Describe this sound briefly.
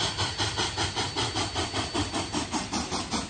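Cumbres & Toltec No. 487, a K-36 narrow-gauge steam locomotive, passing close while pulling a train.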